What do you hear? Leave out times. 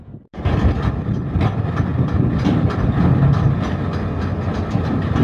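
Steel cargo-hold hatch covers on a small cargo ship moving as the hold is closed: a continuous metallic rumble with scattered clanks.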